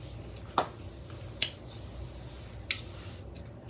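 Wet mouth clicks and smacks from chewing a gyro sandwich, four or five short sharp ones spread over a few seconds, over a low steady hum.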